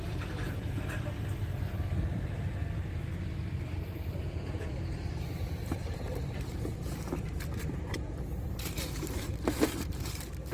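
A steady low rumble with light rustling and knocks of things being handled, busiest about eight and a half to nine and a half seconds in; the sound cuts off suddenly near the end.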